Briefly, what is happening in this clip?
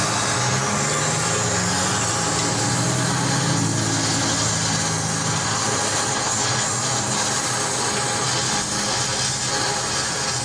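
Gas welding torch hissing steadily as it heats a car's exhaust silencer pipe joint, over a steady low mechanical hum.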